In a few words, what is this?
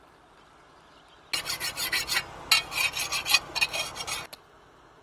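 knife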